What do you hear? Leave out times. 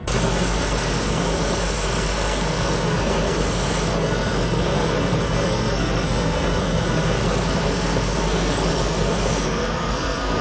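Wood lathe running steadily as a cloth is held against the spinning turned wooden horn, a loud constant machine noise with a low hum.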